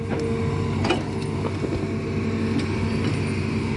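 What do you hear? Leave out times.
Hitachi amphibious excavator's diesel engine running steadily under load as the machine hauls itself up a muddy bank on its pontoon tracks, with the track chains clanking and creaking. Now and then there is a louder metallic knock.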